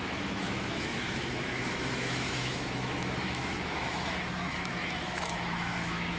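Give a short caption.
Steady low motor hum, with a few wavering low tones, under a hiss of outdoor background noise.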